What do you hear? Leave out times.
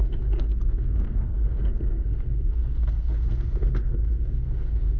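Wind buffeting a GoPro's microphone during a fast mountain-bike descent: a loud, steady low rumble, with the scattered clicks and knocks of the bike rattling and its tyres running over the dirt trail.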